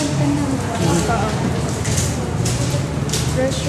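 Many young people talking at once in a loud, steady chatter, with no single voice standing out.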